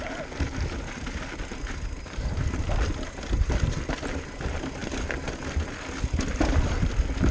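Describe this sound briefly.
Commencal Meta Power electric mountain bike riding over a rough trail: uneven rumble of tyres and wind on the microphone with frequent knocks and rattles from the bike.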